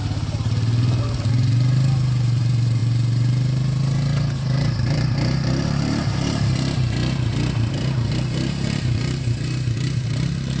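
Polaris quad's engine running at low speed as it drives through a shallow pond, water splashing around the tyres. About halfway in, irregular clattering and splashing join the steady engine note as it climbs out over rocks.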